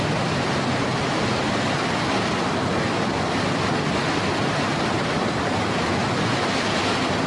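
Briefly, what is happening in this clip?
Stream water rushing down a rocky cascade of white water: a steady, even roar of flowing water.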